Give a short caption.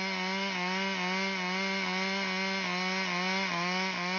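Stihl 382 two-stroke chainsaw running at high revs as it rips lengthwise through a squared timber.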